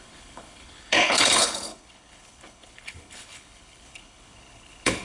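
Kitchen knife cutting through a raw head of cauliflower on a wooden cutting board: one loud crunching cut about a second in, then light knife taps, and a sharp knock near the end.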